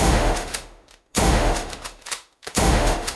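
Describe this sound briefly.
A short click.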